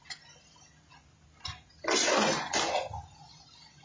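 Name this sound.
spatula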